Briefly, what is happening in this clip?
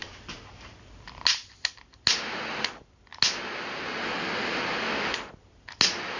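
SOTO Pocket Torch, freshly fuelled with a new disposable lighter, being fired: sharp ignition clicks.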